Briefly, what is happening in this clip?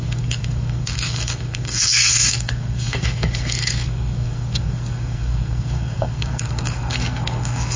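Small handling noises of pinning paper strips on a foam spreading board: light clicks and taps of insect pins and metal forceps, and rustling of the paper strips.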